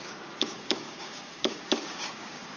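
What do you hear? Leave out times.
Stylus tapping and scratching on a tablet screen while handwriting numbers: sharp taps, mostly in pairs, about four pairs.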